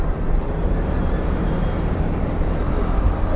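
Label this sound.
motor scooter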